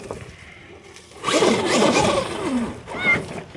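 Traxxas X-Maxx RC monster truck crawling over loose rocks: its brushless electric motor whines up and down in pitch as it pushes, with tyres grinding and rocks clattering, loudest from about one and a half seconds in for a second and a half.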